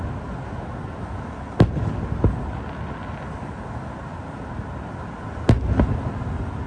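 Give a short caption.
Aerial fireworks shells bursting.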